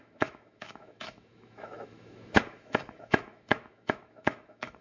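Chef's knife chopping celery stalks on a granite countertop: sharp knocks of the blade on the stone, about two to three a second. There is a pause of about a second after the first four strokes.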